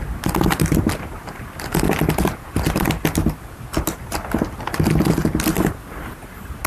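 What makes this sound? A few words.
keyboard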